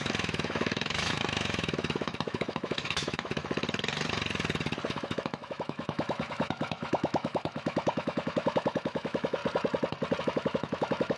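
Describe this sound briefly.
Small Sogo single-cylinder four-stroke petrol engine running at a raised speed.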